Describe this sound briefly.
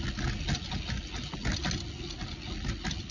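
Cervelo Aspero gravel bike on 47 mm tyres riding rocky dirt singletrack. A heavy rumble of wind and vibration on the microphone runs under tyre noise on dirt and rock, with frequent rattles and knocks from the bike over roots and rocks.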